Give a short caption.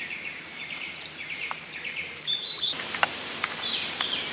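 Small birds chirping and singing over lakeside ambience, with now and then a splash or knock from spawning tench thrashing among the rushes in the shallows.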